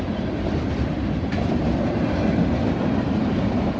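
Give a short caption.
Freight train cars rolling past: a steady rumble of steel wheels on the rails, with the clickety-clack of wheels over rail joints and occasional faint clanks.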